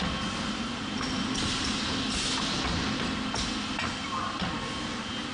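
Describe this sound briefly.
Chocolate ball lollipop making machine running.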